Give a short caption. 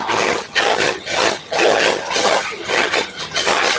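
Litter scoop raking through cat litter.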